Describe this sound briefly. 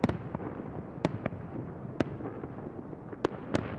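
Fireworks display: a continuous rumble and crackle of bursting shells.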